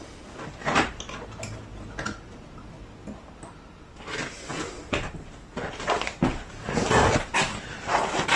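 Tools being handled on a wooden workbench, including a pair of metal wire tongs: a few scattered clicks and knocks, then a busier run of scraping and clinking from about four and a half seconds in, loudest a little past halfway.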